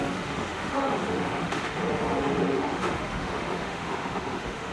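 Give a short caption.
Heritage railway train running.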